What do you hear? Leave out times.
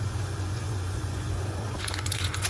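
Instant noodles boiling in a saucepan on a gas burner over a steady low hum. Seasoning packets crinkle as they are handled and emptied into the pot, and a few sharp knocks sound later on.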